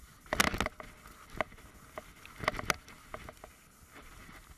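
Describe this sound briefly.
Mountain bike riding down a rough dirt trail: a steady rumble and rattle of the bike over the ground, with wind on the microphone and a series of sharp knocks as it hits bumps and roots.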